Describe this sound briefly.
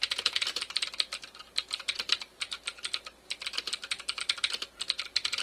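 Typing on a computer keyboard.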